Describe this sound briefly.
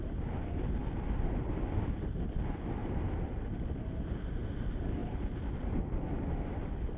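Wind from the paraglider's airspeed buffeting the camera microphone: a steady, loud, low rush of wind noise.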